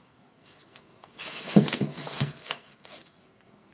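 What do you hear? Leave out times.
Plastic mail bag and paper packaging being handled, crinkling and tearing in irregular bursts as a package is unwrapped by hand.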